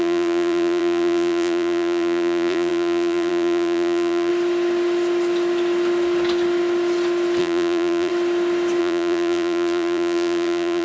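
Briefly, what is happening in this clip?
A steady hum holding one pitch.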